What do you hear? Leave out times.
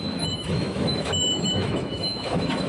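Cow being milked by hand.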